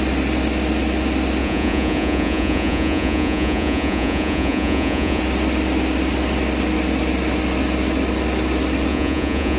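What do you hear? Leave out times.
Vardhman track combine harvester's engine and machinery running steadily while its unloading auger pours threshed paddy into a trailer: a constant loud drone with a steady hum.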